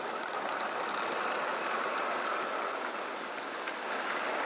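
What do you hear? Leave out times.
Live-steam Gauge 1 model locomotive running with its train.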